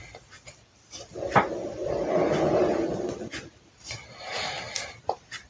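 A latex balloon being blown up by mouth: long breaths pushed into the balloon, with short sharp intakes of breath through the nose between them.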